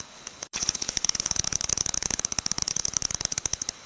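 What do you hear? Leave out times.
Brown long-eared bat calls: a dense run of rapid clicking.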